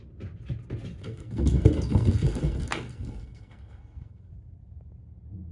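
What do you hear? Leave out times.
A puppy's paws pattering and clicking on the floor as it walks.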